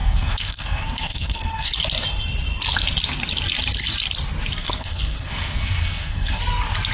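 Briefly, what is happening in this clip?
Water poured from a small bucket into a pot of freshly packed soil, splashing and trickling in uneven surges as it pools on the earth.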